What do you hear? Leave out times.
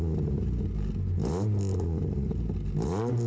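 VW Golf Mk1 Cabriolet's four-cylinder engine revved hard through a Magnaflow stainless-steel exhaust, heard at the tailpipe.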